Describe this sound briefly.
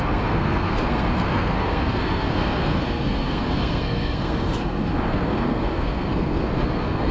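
Wind noise buffeting an action camera's microphone, with a low rolling rumble, while moving along a paved trail.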